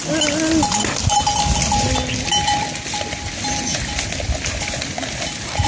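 Goats bleating in a browsing herd: one wavering bleat near the start and a short, lower one about two seconds in. A thin ringing tone repeats in short dashes throughout.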